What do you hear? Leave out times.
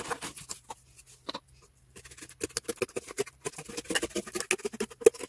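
Scissors cutting through corrugated cardboard, a dense irregular run of crunching snips, along with the cardboard scraping and rustling as the cut panel and box are handled. A few short pauses break it up.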